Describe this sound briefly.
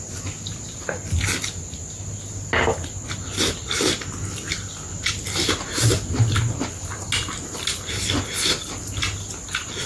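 Close-miked chewing and lip-smacking of a person eating rice and pork by hand: many short, irregular wet clicks and smacks.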